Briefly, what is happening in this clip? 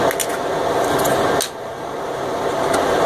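A few light clicks and taps as a hand handles a Kingston 4 GB memory module in an open desktop PC case.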